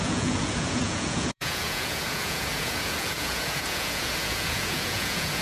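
Water pouring in sheets through a collapsed ceiling, a steady rushing. After a short break about one and a half seconds in, a steady, even hiss of torrential rain falling on trees.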